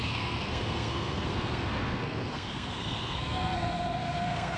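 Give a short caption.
Racing go-kart heard from onboard: a steady motor whine over wind and road rumble, with tyres squealing in the corners as high wavering tones that rise and fall several times.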